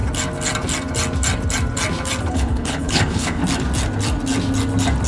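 Hand ratchet with a 7 mm hex bit clicking evenly and rapidly as it screws a brake caliper guide bolt into place.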